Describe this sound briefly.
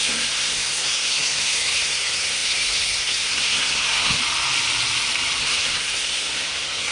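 Food sizzling in a frying pan, a steady hiss, with a few light knocks of a utensil or pan now and then.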